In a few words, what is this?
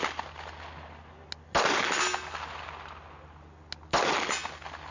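pistol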